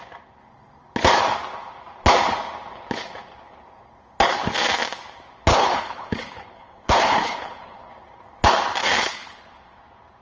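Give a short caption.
Brothers 'Town Talk' seven-shot aerial firework cake firing.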